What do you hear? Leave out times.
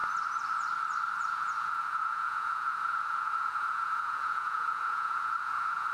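Dense chorus of 17-year periodical cicadas (Brood XIII): a constant, loud hum held at one steady pitch, with a few faint, short high chirps on top.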